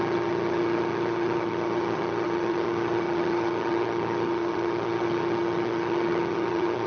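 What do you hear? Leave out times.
Old Frick sawmill running free between cuts: the large circular blade spinning and its belt drive and power unit running steadily.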